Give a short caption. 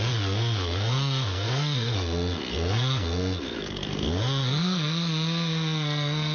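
Stihl top-handle chainsaw at full throttle, cutting through a poplar trunk. Its engine note rises and falls continuously as the chain loads up in the cut.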